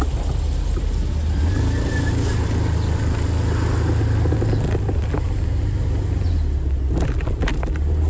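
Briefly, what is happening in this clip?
Vehicle driving through city traffic: a steady low rumble of engine, road and wind noise.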